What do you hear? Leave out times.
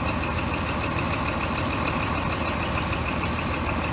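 Scania R420 truck's straight-six diesel running steadily at idle, driving the hydraulics of its truck-mounted loader crane as the boom is folded.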